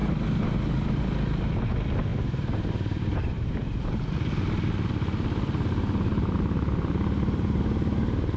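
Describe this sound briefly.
Honda motorcycle engine running steadily as it is ridden at an even cruising speed, heard from the rider's seat.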